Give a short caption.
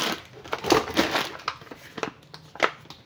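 Plastic food packaging (instant noodle packets and sachets) crinkling and rustling as it is handled and packed into a plastic storage box.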